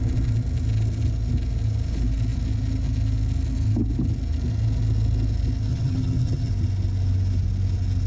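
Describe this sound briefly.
Small outboard motor on an inflatable boat running steadily at trolling speed, a constant low hum over a steady rush of water and wind.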